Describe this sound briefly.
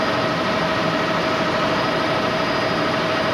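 Tour helicopter in steady flight heard from inside the cabin: a constant drone of engine and rotors with a steady whine running through it.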